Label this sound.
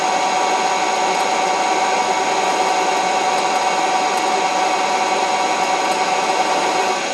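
milling machine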